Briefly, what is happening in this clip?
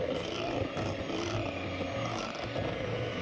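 Electric hand mixer running steadily, its twin beaters churning thick chocolate cake batter and knocking against the stainless steel bowl.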